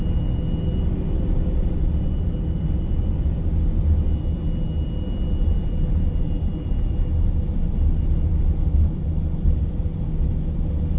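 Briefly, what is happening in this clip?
Inside a 2000 Gillig Phantom transit bus cruising at highway speed: its Cummins ISM diesel and Voith four-speed automatic run steadily, giving a low rumble under the road noise. A faint high whine comes and goes on top.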